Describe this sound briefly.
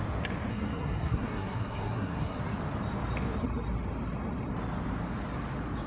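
Steady outdoor background noise with a low rumble, like distant traffic.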